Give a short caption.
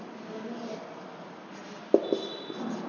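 Marker pen writing on a whiteboard: irregular light taps and short strokes as the tip meets the board, a few sharper than the rest.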